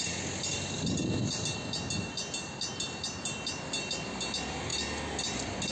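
Level-crossing warning bell ringing in quick, regular strokes over a steady high tone, as a passenger train approaches the crossing with a low rumble that grows near the end.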